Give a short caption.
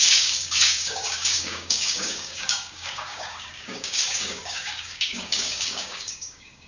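Water scooped with a plastic dipper and poured over long hair, splashing down in a string of irregularly spaced pours, about ten in all.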